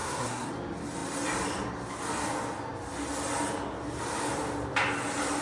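Smith machine bar carriage sliding up and down its guide rails through split-squat reps: a rasping, rubbing noise that swells about once a second with each stroke. There is a single sharp click near the end.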